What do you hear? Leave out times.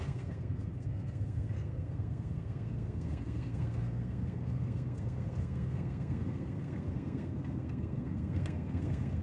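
Steady low engine and road rumble inside a moving motorhome's cab.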